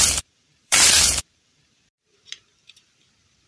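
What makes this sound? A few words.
hiss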